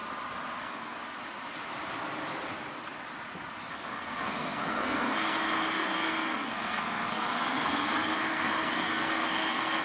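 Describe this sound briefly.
An airport crash fire truck's engine and fire pump running hard while its turrets spray water: a loud steady roar with a high whine.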